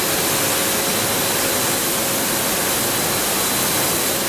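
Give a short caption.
Steady industrial noise from a coil car mat production line: machinery and the fans and blowers of its long enclosed oven. It is an even, hiss-like roar with a faint steady high whine.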